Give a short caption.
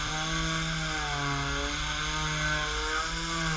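Black & Decker KA168K mouse detail sander running while sanding a wooden tabletop: a steady motor buzz with the sanding pad scrubbing on the wood, its pitch dipping and rising a little as the sander is worked over the surface.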